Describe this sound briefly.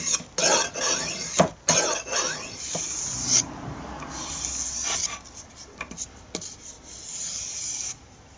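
A carbon-steel knife blade being sharpened.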